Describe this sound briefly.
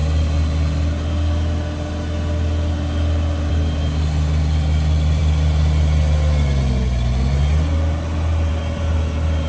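Diesel engine of a Genie S-40 telescopic boom lift running steadily as the machine drives.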